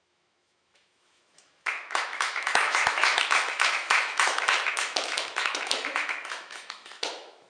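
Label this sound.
applause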